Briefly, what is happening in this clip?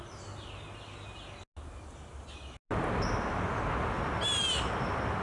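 Blue jay giving harsh calls over a steady hiss.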